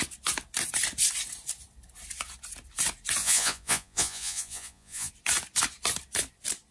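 A deck of tarot cards being shuffled by hand: a run of irregular soft clicks and swishes as the cards slide and slap against one another.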